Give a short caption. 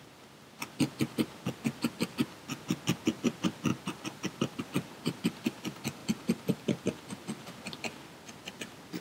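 Felting needle stabbing repeatedly through an orange wool ball into a foam pad.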